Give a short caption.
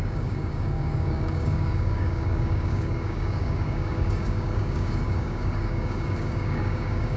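Scania DC09 five-cylinder diesel engine and ZF Ecolife automatic transmission of a Scania K280UB city bus, heard from inside the cabin while driving. The engine pulls with rising whines as the bus accelerates several times.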